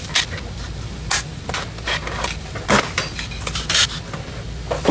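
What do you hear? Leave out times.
Irregular sharp plastic clicks and taps with some crinkling, from a relay circuit board's plastic enclosure and its plastic packaging being handled and fitted together, with a handful of louder clicks spread through.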